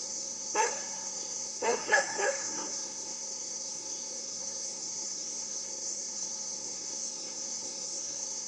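A Great Pyrenees–Siberian husky mix puppy barking at a deer: one bark about half a second in, then three quick barks a second later, then no more. A steady high chirring of insects runs underneath.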